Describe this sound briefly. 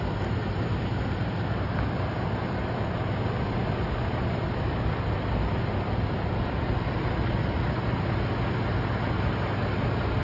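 Fire trucks' engines idling steadily, a low hum under even outdoor noise.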